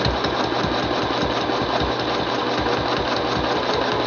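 Juki 2010 sewing machine stitching steadily with a ruler foot, a fast even run of needle ticks, about six or seven a second, over the motor's hum.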